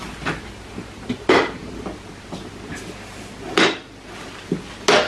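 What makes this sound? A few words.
car seat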